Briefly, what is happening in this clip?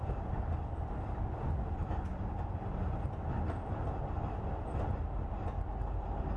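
Toei 10-300 series electric commuter train running steadily on the line, wheels on rail giving an even, unchanging rolling noise.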